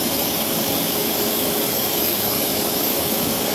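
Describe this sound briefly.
Boeing 737 MAX 8 at the stand with its jet turbines running: a steady loud rush with a high steady whine.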